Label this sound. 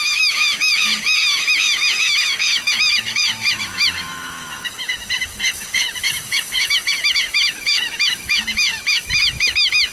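bird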